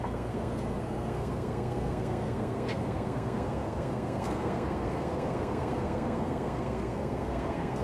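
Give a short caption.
Steady cab noise of a Mercedes-Benz truck cruising on the motorway: engine drone and tyre noise on a wet road, unchanging throughout.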